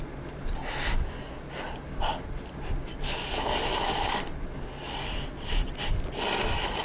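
A person slurping instant ramen noodles from a cup: a few short slurps and one longer one about three and a half seconds in.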